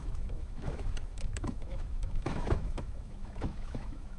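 Small waves slapping and knocking against a plastic kayak hull at irregular intervals, over a steady low rumble of wind buffeting the microphone.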